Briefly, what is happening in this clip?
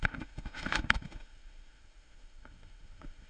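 Sailing yacht under way: wind rumbling on an action camera's microphone and water rushing past the hull, with a faint steady high whistle.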